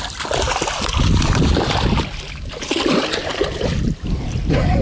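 Water splashing and dripping as a redfish is scooped up in a landing net and swung aboard a boat, with irregular crackles and a low wind rumble on the microphone in the first couple of seconds.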